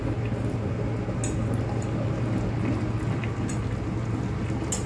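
Braised lamb shanks in thick tomato sauce simmering gently in an enamelled braiser, the sauce bubbling and squelching as a fork pokes the tender meat. A few light clicks come from the fork touching the pot, all over a steady low hum.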